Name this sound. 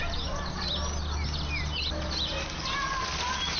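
birds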